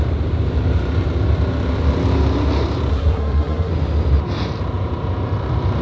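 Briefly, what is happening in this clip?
Dirt late model race cars' V8 engines running together around a dirt track, their pitch wavering as they circulate.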